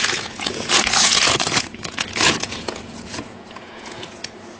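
Foil wrapper of a Pokémon trading card booster pack crinkling and tearing as it is ripped open. The crackles come thick for the first couple of seconds, then thin out and die away.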